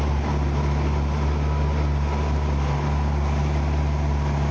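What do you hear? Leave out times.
Snack production line machinery running with a loud, steady low hum and a faint high whine.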